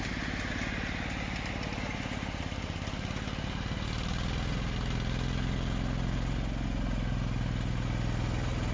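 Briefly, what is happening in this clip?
Small engine of a 7.5-inch gauge ride-on diesel-style locomotive running steadily as it passes along the track.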